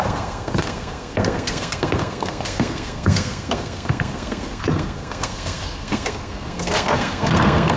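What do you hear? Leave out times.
Footsteps of several people on a hard stone floor, many irregular sharp steps echoing in a large hall, over a soft murmur of voices.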